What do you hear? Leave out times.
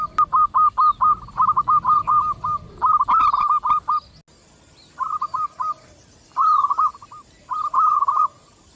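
Zebra doves (perkutut) cooing back and forth: short phrases of rapid, pulsed coos repeat one after another with brief pauses, as several birds answer one another.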